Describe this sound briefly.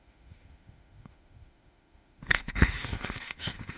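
Handling noise from an action camera being moved and set on its mount.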